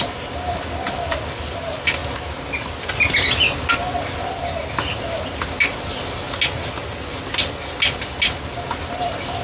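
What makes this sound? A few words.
birds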